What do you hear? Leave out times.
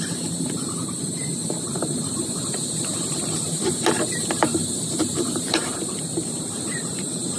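Kitchen knife slicing a green gourd on a wooden chopping block.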